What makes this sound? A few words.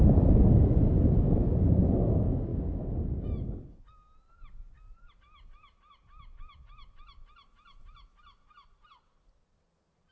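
birds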